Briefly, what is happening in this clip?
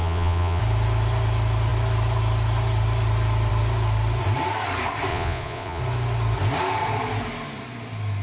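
Porsche 911 Carrera 4S (991.1) 3.8-litre naturally aspirated flat-six on a cold start, running at a steady fast idle through a newly fitted Porsche Sports Exhaust rear silencer.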